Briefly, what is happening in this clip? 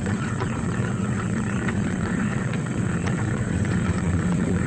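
Wetland ambience: a steady high-pitched insect drone over faint animal calls, with a few small clicks.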